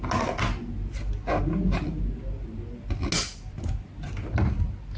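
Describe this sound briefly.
Irregular sharp clicks and taps of a DDR4 laptop RAM stick being handled and pushed into its SO-DIMM slot on the motherboard.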